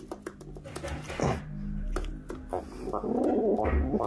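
Domestic pigeon cooing: a low, rolling, throbbing coo that starts about three seconds in, with a few faint clicks before it.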